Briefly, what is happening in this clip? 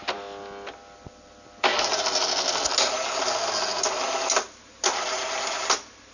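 Jura Impressa Scala coffee machine running with its covers off.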